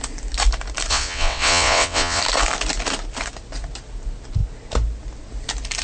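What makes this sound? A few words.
card pack wrapper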